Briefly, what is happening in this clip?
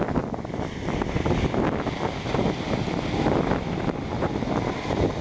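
Wind buffeting the microphone over waves breaking and washing onto the shore.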